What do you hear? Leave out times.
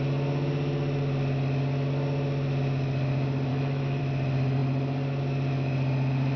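Napier T9-29 Baby Deltic nine-cylinder two-stroke opposed-piston diesel engine starting.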